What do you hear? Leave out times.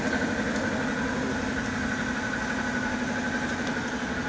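An engine idling steadily with an even, fast pulse.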